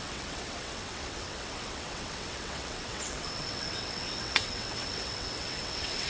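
Forest ambience with a steady hiss; about three seconds in, an insect starts a steady high-pitched note that carries on. Just before the middle comes a single sharp knock, the loudest sound, then a few lighter clicks and rustles as wooden sticks are handled.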